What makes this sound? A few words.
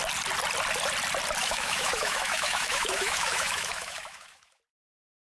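water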